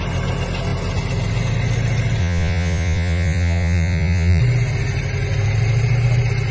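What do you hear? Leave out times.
Jeep Grand Cherokee's engine running under load as it works through muddy, snowy ruts.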